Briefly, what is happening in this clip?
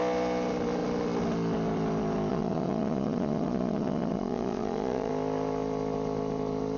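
Honda VFR800 Interceptor's V4 engine through a Two Brothers Racing aftermarket exhaust, its revs rising and falling as the bike is ridden hard through a string of bends.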